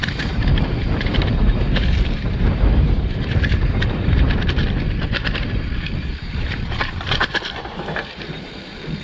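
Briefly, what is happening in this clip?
Mountain bike being ridden over rough ground: a continuous rattle and rumble of tyres and bike, with wind buffeting the microphone.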